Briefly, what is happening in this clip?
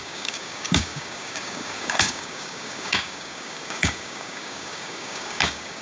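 Brush stems being chopped with a hand-held blade.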